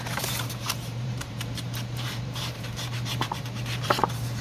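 Round foam ink-blending tool rubbed and dabbed along the edge of a sheet of paper: a run of short, irregular, scratchy brushing strokes over a steady low hum.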